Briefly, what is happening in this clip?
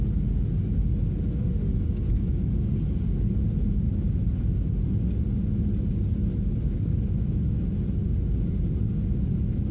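Steady cabin rumble of a Boeing 737-700 on final approach, with its CFM56-7B engines giving a steady low hum.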